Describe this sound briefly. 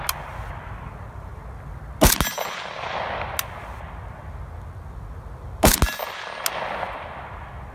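Rifle shots fired one at a time: an AK-74 in 5.45×39mm.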